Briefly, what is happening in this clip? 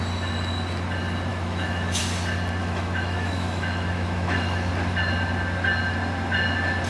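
VIA Rail passenger train led by a P42DC diesel locomotive pulling into the station, its cars rolling past close by.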